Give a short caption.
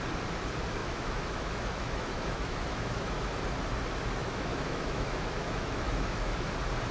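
Steady rushing noise inside a moving passenger train car running at speed, with a low rumble from the wheels on the track.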